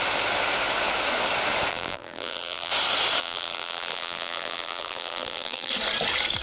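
Chunks of beef bubbling in their juices in a pot, then, after a short break, a stream of water gushing into the pot over the meat, louder than the bubbling.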